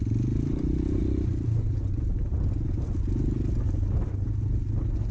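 Motorcycle engine running under way, its pitch rising briefly about half a second in as it picks up revs, then holding steady.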